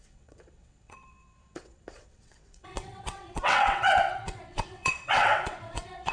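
A steel rod pounding onion pieces in a steel tumbler, starting about two and a half seconds in: quick repeated strikes with the metal cup ringing. A dog barks twice over the pounding.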